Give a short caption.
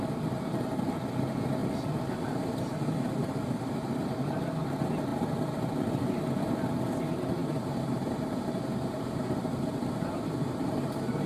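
Lampworking gas torch burning with a steady, constant roar while a glass bead is heated and shaped in its flame.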